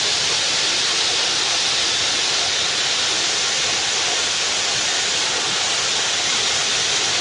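Steady, even rush of a wide waterfall pouring over a rock cliff.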